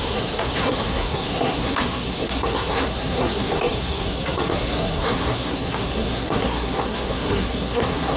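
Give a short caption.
A spoon stirring sausage gravy in a stainless steel stockpot, making scattered light clicks and scrapes against the pot at an uneven pace, over a faint steady hum.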